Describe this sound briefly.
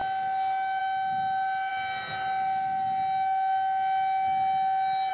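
Federal Signal 2001-SRNB 12-port electromechanical civil defense siren sounding a steady, unchanging tone during a test. The loudness swells and dips slightly as the rotating horn turns.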